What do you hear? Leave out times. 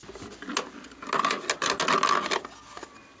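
Foam beads, sprinkles and small plastic charms handled in glass baking dishes: stretches of rustling, clicking and rattling with a few sharp knocks against the glass, broken by silent pauses.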